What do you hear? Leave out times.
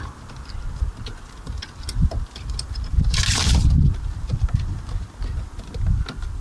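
Many small irregular clicks and taps over a low rumble, from pigeons moving about on the gritty floor of a loft.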